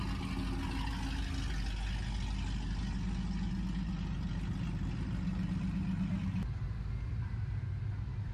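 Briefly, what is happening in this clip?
A car engine runs with a steady low rumble.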